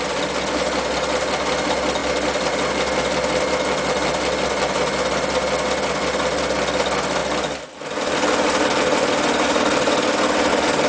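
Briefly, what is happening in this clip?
Janome New Home 552 electric sewing machine running steadily while sewing decorative stitches through fabric.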